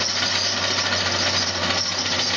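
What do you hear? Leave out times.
Caterpillar D5 crawler tractor's diesel engine running steadily under load as it tows a plough, with the dense clatter of its steel tracks.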